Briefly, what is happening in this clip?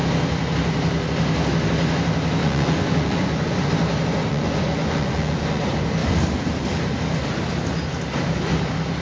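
Mercedes-Benz O405GN articulated city bus running: a steady engine drone with a low hum.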